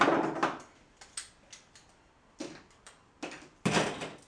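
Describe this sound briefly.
Plastic Lego bricks clattering and clicking as a model building is pulled apart and the pieces are put down on the table. Irregular small clicks and rattles.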